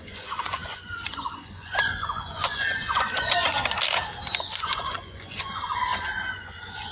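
Light clicks and rattles of a plastic toy assault rifle being handled while a foregrip is fitted to it, with one sharp snap about four seconds in.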